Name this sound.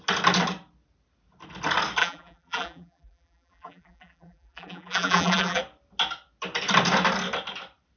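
coin mechanism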